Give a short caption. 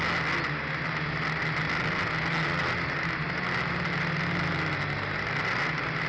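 Dromida Ominus quadcopter's electric motors and propellers buzzing steadily, picked up close to the rotors by its onboard camera, the pitch wavering slightly as the throttle shifts.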